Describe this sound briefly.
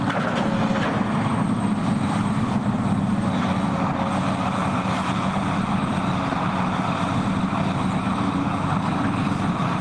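Steady drone of the diesel engines of heavy hydraulic excavators running on a demolition site.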